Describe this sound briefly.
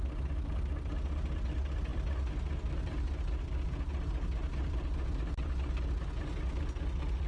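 UTB Universal 445 DT tractor's three-cylinder diesel engine running steadily, heard from inside the cab, loud and deep with no change in pitch.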